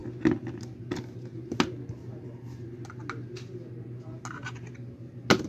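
Irregular plastic clicks and taps from headphone ear-cup housings being handled, pressed together and set down on a plastic-covered table, the loudest knock about five and a half seconds in, over a steady low hum.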